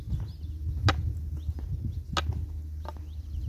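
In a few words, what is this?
walking stick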